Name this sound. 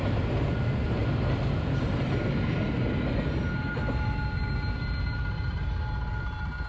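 freight train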